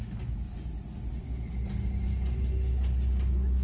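Loud, deep, steady rumbling drone from a show's sound system, with a low held tone coming in and the level rising about one and a half seconds in.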